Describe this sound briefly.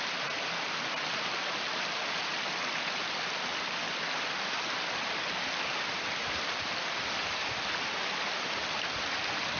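A stream rushing steadily over rocks. A few dull low thumps cut through it.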